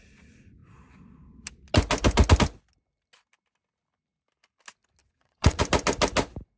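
AR-style rifle fired in two rapid strings of about six shots each, a Bill drill: the first string comes near two seconds in, the second about five and a half seconds in. Between them, a light click or two of the magazine reload.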